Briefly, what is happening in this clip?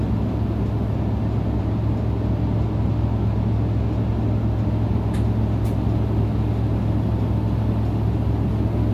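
Isuzu KL-LV280N1 route bus's diesel engine running, heard from inside the passenger cabin.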